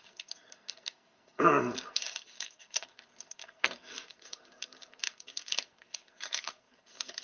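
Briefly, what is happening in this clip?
Foil trading-card pack wrappers crinkling and cardboard cards being handled and shuffled, in many short rustles and clicks.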